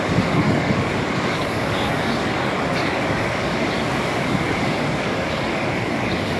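Steady city street noise: traffic running on a busy downtown road, an even low rumble with no single event standing out.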